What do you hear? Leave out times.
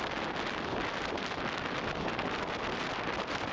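Steady wind rushing over the microphone of a moving dog sled, mixed with the hiss and scrape of the sled runners on crusted snow.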